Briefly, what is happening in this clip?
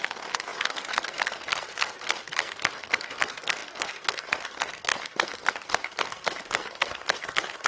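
Studio audience applauding. The clapping soon falls into a steady, even beat, clapping in unison.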